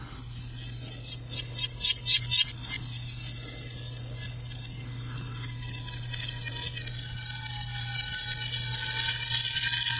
bubbles stereo 02
a sound created from bubbles of sparkling wine
dźwięk stworzony z bąbelków musującego wina
sound, experiment, effect, wine-glass, design, sparkling, soundscape, ambience, wine, bubbles, sound-design, sci-fi, atmospheric, atmosphere, experimental, ambient